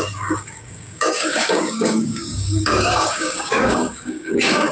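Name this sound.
stirring pan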